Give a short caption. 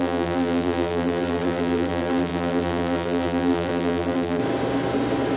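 Hardinge Conquest T-42 CNC lathe running with a steady machine hum that carries several steady tones, while its main spindle is put through C-axis indexing.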